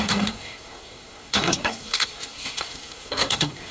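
A small 12-volt water pump humming with water running through the tap, cutting off about half a second in as the mixer is shut off. Then a few light clicks and knocks of a hose fitting being handled.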